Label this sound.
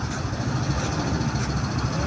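vehicle engine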